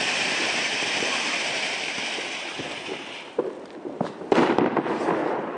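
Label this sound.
firework fountain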